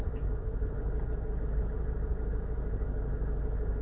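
Steady low rumble with a faint steady hum above it, unchanging throughout.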